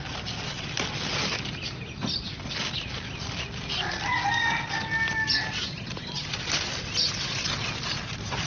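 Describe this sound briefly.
Lettuce leaves rustling and snapping as they are picked by hand.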